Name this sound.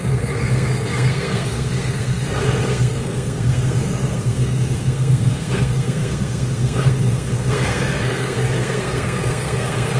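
welding torch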